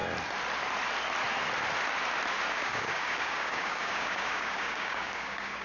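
Large audience applauding, breaking out just after the start and easing off slightly near the end.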